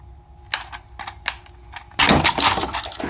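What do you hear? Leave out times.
A few light plastic clicks.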